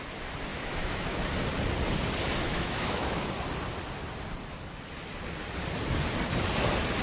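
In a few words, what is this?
ocean waves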